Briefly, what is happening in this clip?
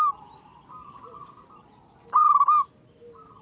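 Local perkutut (zebra dove) cooing repeatedly and freely.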